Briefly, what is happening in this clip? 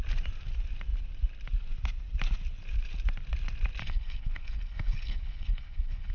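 Mountain bike riding fast down a bumpy dirt trail: wind buffets the microphone with a heavy rumble, and the bike rattles and clatters with many small knocks as the tyres hit bumps.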